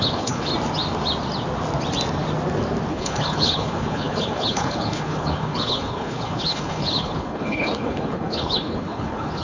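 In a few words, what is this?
bird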